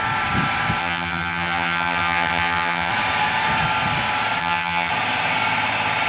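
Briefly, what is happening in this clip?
Case IH Magnum 340 tractor's diesel engine running steadily under load as it pulls a laser land leveler, with a constant whine over a low hum, growing gradually louder as it comes closer.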